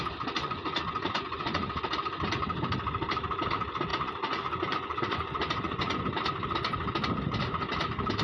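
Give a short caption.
Swaraj 735 FE tractor's three-cylinder diesel engine running steadily at close range, a dense rapid knock of firing pulses with no change in speed.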